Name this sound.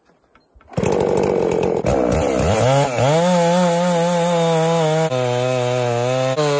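chainsaw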